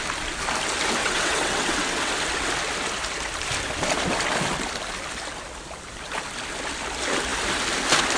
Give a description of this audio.
Sound of the waves, Very hot weather, Small port, Pat tide dock, Zoom H6 XY +Rode NT4